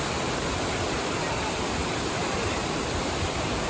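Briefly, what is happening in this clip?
Steady rushing of water pouring down a series of cascading waterfalls.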